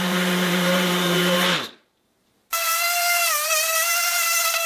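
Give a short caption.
Brushless random orbital sander running on a purpleheart board: a steady high whine that wavers and dips slightly in pitch as it is pressed into the wood. Shortly after it starts, a lower-pitched stretch winds down and stops.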